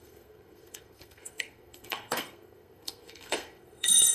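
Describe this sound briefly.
Clicks, taps and rustling from handling and opening a shrink-wrapped package of new brake pads.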